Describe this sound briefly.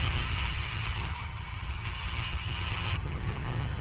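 Rushing wind from flight airspeed buffeting the microphone of a paraglider pilot's action camera.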